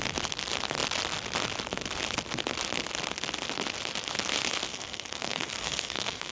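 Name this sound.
rain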